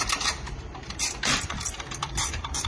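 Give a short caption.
Hand ratchet wrench clicking in short strokes as a supercharger bracket bolt is run down.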